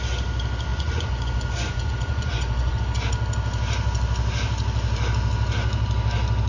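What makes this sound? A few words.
steam locomotive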